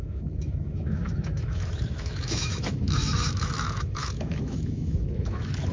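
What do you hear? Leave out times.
A steady low rumble of wind and water around a small boat.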